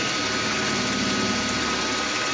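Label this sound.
drill bit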